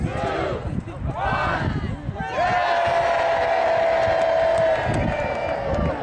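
Voices calling out across an outdoor crowd, then one long, drawn-out shout lasting about two and a half seconds.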